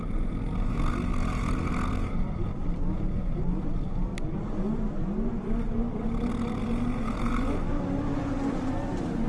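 Motorcycle engine running from the rider's position in slow city traffic, its pitch rising and falling with the throttle, over a steady low rumble of wind and road noise.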